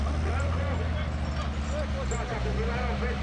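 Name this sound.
skidder engine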